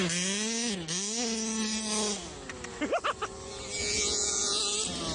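Two-stroke petrol engine of a 1/5-scale RC buggy revving up and down hard under throttle, then dropping away, with a few short loud rising-pitched sounds about two and a half seconds in. An engine comes back in as a steadier, higher drone that falls in pitch near the end.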